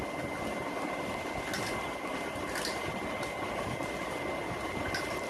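Steady room noise with a thin high tone, and a few faint clicks of ludo counters being moved on the board, about one and a half, two and a half and five seconds in.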